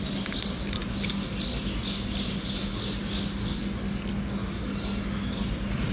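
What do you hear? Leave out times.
A cat chewing dry kibble close by, with scattered sharp crunches over a steady low hum.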